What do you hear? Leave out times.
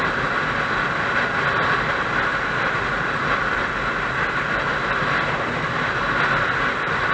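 Motorcycle under way at a steady pace: its engine running under wind and road noise.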